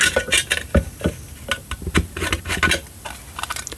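Irregular small clicks, taps and scrapes as a screwdriver prises the reflector out of a small LED floodlight's metal housing.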